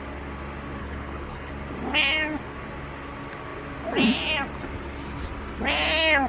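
Domestic cat meowing three times, about two seconds apart, each meow short, over a steady background hum.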